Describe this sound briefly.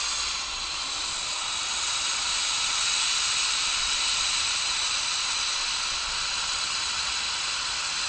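Aerosol can of VHT stripper spraying into a plastic lid.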